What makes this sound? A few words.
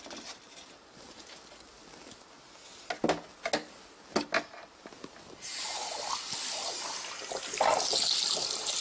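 water tap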